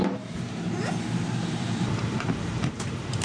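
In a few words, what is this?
drill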